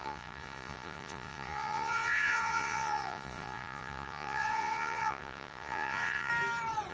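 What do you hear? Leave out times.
A cat yowling: four long, drawn-out calls that rise and fall in pitch, protesting as a golden retriever holds and tugs it.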